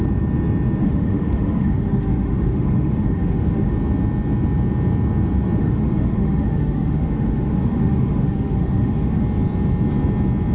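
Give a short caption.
Cabin noise of a Boeing 737-800 rolling on the ground, heard from a seat beside the wing. Its CFM56-7B turbofan engines run with a loud, steady rumble and a few steady whining tones.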